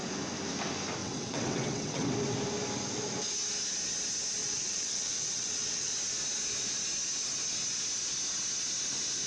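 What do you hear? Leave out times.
CNC plasma torch cutting steel plate, a loud steady high-pitched hiss.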